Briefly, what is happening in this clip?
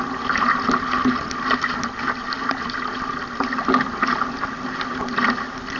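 Water rushing and splashing along an ocean ski's hull as it is paddled through choppy sea, with a splash from a paddle blade on each stroke and wind on the microphone.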